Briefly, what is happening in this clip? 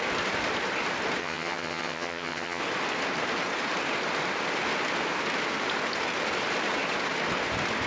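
Heavy rain falling steadily on a roof, with now and then a sharper single drop or drip.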